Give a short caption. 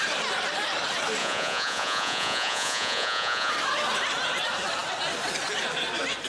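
Live audience laughing.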